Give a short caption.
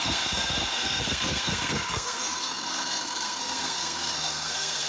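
Corded electric angle grinder with a cutting disc running into concrete: a loud, steady grinding whine with no break.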